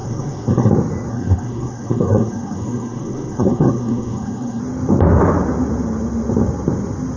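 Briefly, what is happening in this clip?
Aerial firework shells bursting: about six booms, each trailing into a rolling echo.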